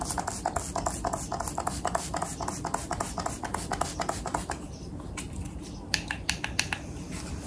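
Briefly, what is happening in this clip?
MAC Fix+ setting spray being pumped.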